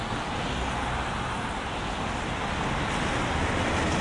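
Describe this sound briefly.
Street traffic on wet roads: a steady hiss of tyres and engine rumble from passing cars, swelling as vehicles go by.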